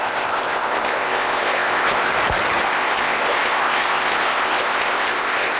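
Audience applauding steadily in response to a punchline from the preacher.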